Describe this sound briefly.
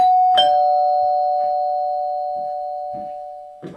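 Two-note ding-dong doorbell chime: a higher note.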